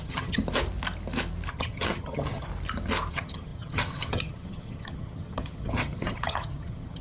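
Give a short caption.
Close-miked chewing of a crunchy vegetable salad of peppers and cucumber with herring: a dense run of crisp, quick crunches and bites as the food is chewed.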